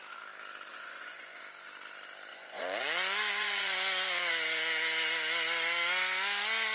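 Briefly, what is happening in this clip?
Husqvarna T540XP two-stroke top-handle chainsaw cutting through maple limbs at full throttle. The engine pitch sags and recovers as the chain bites.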